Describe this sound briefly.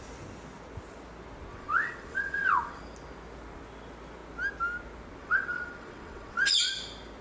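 Indian ringneck parakeet giving short whistled chirps, many in quick pairs that rise and fall.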